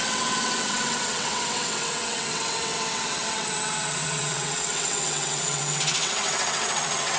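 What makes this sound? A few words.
washing machine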